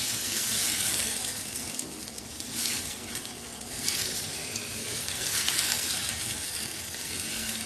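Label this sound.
frying batter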